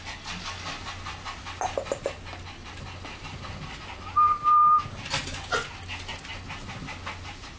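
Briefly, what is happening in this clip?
Cream poodle puppy, just over three months old, giving short high whimpering squeaks.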